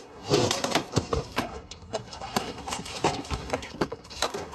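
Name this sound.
rice cooker parts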